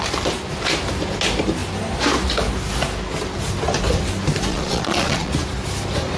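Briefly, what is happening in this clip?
Cardboard box being opened by hand: a tape seal peeled off and the flaps pulled open, heard as scattered short rustles, scrapes and knocks of cardboard.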